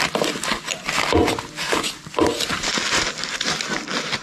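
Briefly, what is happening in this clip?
Irregular rustling and crinkling, with scattered sharp knocks, as of things being handled at close range.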